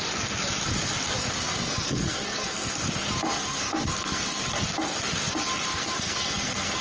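Sliced onions sizzling in oil in a nonstick kadai while a spatula stirs them: a steady frying hiss, with the spatula clicking against the pan now and then, more often in the second half.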